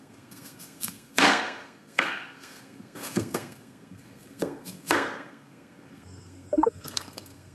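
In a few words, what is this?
knife chopping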